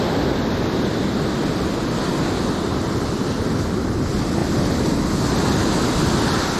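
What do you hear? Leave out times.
Ocean surf breaking and washing up over the sand at the water's edge, a steady loud wash, with wind noise on the microphone.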